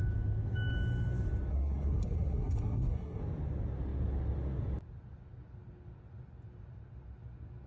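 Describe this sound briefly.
Car cabin noise while driving.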